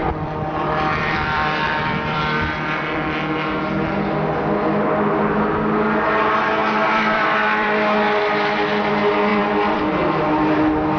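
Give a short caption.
Several race car engines running hard as they pass along the circuit, their pitch rising and falling.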